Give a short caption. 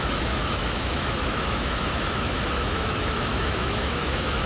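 Steady rain, an even hiss, with crickets trilling faintly and steadily underneath.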